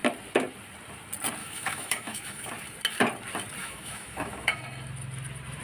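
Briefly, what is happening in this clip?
Onions, tomatoes and peppers sizzling in oil in a metal pot while a steel spoon stirs them, knocking and scraping against the pot a dozen or so times.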